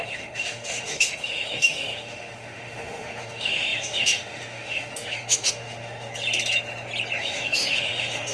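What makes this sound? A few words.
budgerigar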